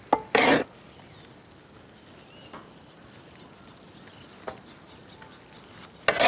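Two short scraping rustles about six seconds apart, each led by a sharp click: carrot halwa being scooped and dropped onto a banana leaf with a steel ladle.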